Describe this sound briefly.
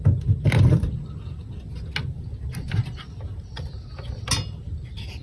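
Screwdriver and fingers working on an old stereo's circuit boards and sheet-metal chassis: scattered clicks, small knocks and scrapes.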